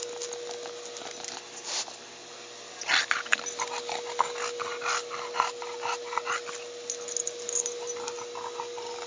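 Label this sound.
dog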